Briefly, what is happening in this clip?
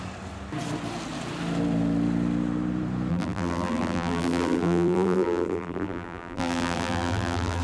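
Cars driving past one after another, their engines rising in pitch as they rev and pull away.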